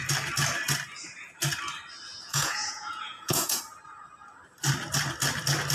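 Vintage sewing machine stitching: the needle mechanism clacks in quick runs of about four stitches a second, slows to a few single stitches in the middle, pauses briefly, then runs fast again near the end.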